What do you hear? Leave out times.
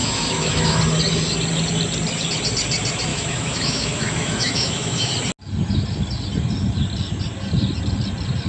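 Tropical forest ambience: insects droning steadily with a high shrill tone, with a few faint chirps.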